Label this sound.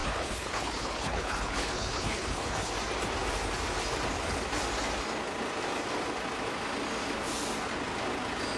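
street noise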